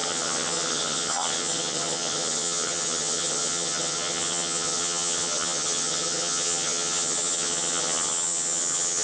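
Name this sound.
insects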